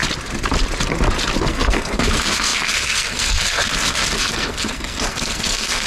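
Electric mountain bike on a rough, wet trail: tyres crunching and the bike rattling, with frequent knocks and clicks.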